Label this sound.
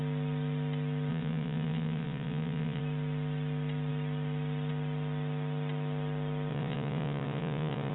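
mains hum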